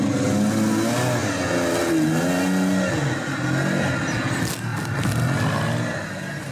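Off-road trial vehicle's engine revving up and down under load as it climbs over a dirt mound, with a few sharp knocks about five seconds in.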